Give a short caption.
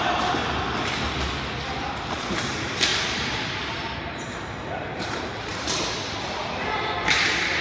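Ball hockey play: sharp knocks of sticks and the ball at irregular intervals.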